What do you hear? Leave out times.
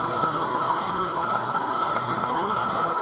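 1938 Bridgeport M-head vertical milling machine running.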